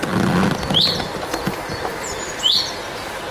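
A songbird calling: a short, high, rising chirp heard twice, about a second and a half apart.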